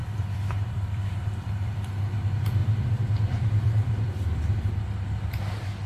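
A steady low mechanical hum that swells slightly midway, with a few faint clicks.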